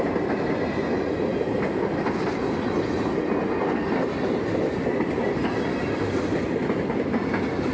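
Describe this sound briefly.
Empty coal hopper cars of a freight train rolling past close by: a steady, loud rumble of steel wheels on the rails, with a running clatter of clicks from the wheels over the track.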